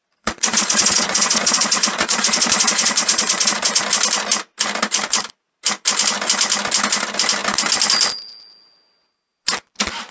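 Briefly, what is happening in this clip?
Olympia SG1 manual office typewriter being typed on: quick runs of type bars striking the platen, broken by short pauses.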